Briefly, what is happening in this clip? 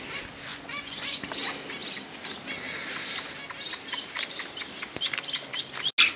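Birds chirping.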